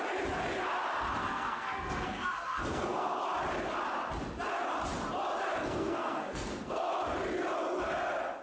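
A large group of schoolboys performing a haka: many voices shouting the chant together, with rhythmic stamping heard as low thuds underneath.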